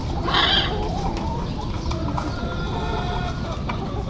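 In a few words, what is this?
chicken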